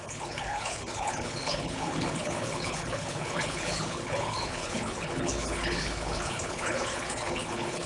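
Steady trickling and hiss from a propane-fired pot still at work, its cooling water circulating by a small pump from a bucket.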